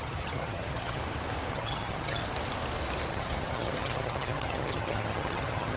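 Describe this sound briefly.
Light rain falling: a faint, even hiss with scattered single drips ticking.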